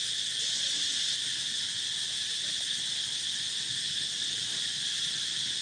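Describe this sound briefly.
Steady insect chorus, an even high-pitched buzz that runs without a break.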